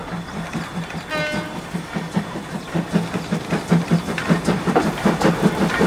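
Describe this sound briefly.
C12 steam tank locomotive working hard as it approaches, its exhaust beats growing steadily louder. It passes and its coaches roll by with wheel clatter over the rail joints.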